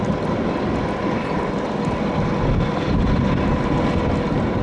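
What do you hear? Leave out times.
Large Ro-Ro passenger ferry under way, a steady engine hum with a couple of held tones.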